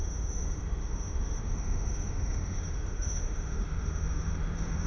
觀音區中興路, Taoyuan City - Insects sound
Insects, Traffic sound, Late night street, Binaural recordings, Sony PCM D100+ Soundman OKM II
Guanyin District, Taoyuan City, Taiwan, 20 September